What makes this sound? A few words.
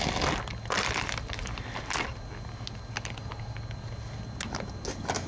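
jewelry handling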